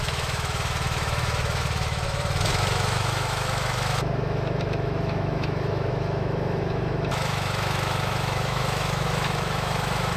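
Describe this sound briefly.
Riding lawn tractor's engine running steadily as it drives through snow, with the sound shifting abruptly a few times.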